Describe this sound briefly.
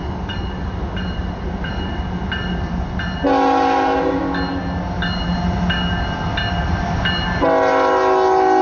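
CSX diesel freight locomotive's air horn sounding a multi-note chord in the grade-crossing pattern: two long blasts, a short one and a final long one.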